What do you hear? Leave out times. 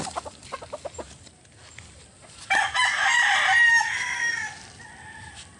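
Roosters crowing.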